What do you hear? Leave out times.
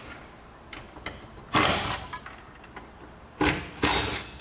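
Cordless impact wrench running in about five short bursts, loosening the bolts of a factory cargo-floor bracket.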